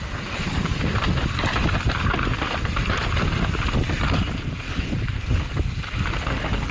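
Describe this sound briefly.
Wind buffeting the camera microphone over the rumble of mountain bike tyres rolling down a dirt trail, with irregular small rattles from the bike.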